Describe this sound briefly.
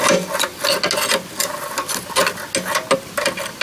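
Metal spanner clicking and clinking against the nuts and fittings of a D8 diesel engine as they are worked loose.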